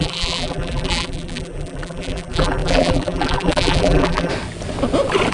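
Jacket fabric rustling and scattered knocks as hands and sleeve move against a chest-mounted microphone while working a fishing rod and reel.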